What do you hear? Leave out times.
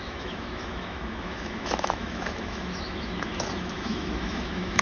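A VL10 DC electric freight locomotive approaches with its freight train: a low rumble with a steady hum, growing slowly louder.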